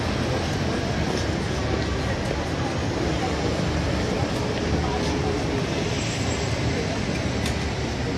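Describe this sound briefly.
Busy city street.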